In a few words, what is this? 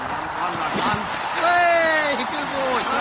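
voice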